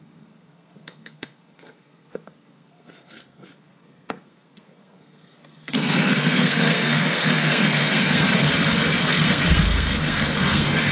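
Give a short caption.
A few light clicks from a metal tin being handled.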